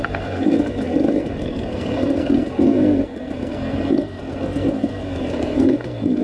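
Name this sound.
dirt bike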